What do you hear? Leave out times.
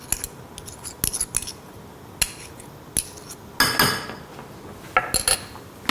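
Metal spoons clinking against each other and against a glass saucepan as miso paste is scraped off into the sauce: a scatter of sharp, briefly ringing clinks.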